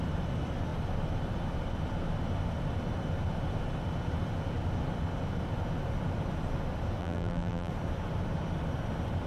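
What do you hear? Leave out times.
Steady in-cockpit noise of an Embraer Phenom 100 jet on approach: airflow noise with the high whine of its twin Pratt & Whitney PW617F turbofans.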